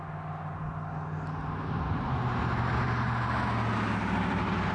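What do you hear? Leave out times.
A road vehicle passing.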